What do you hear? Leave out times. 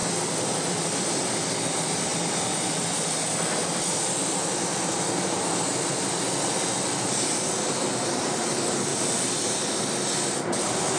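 Gravity-feed spray gun hissing steadily as it atomises paint with compressed air, over a low steady hum.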